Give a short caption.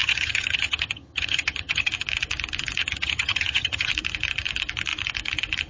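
Fast, continuous typing on a Voice65 mechanical keyboard with Thic Thock Konpeitou switches, a polycarbonate plate and GMK keycaps: a dense patter of keystrokes broken by a few short pauses.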